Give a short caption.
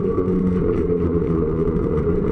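Snowmobile engine running at a steady speed on the trail.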